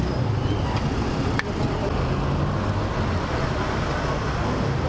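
Street traffic noise: a steady low engine rumble of passing and idling vehicles, with one short click about one and a half seconds in.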